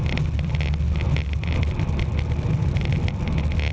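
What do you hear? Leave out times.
Steady, heavy wind rumble on the microphone of a bicycle-mounted camera during a fast downhill run, mixed with the hiss and rattle of tyres on the road.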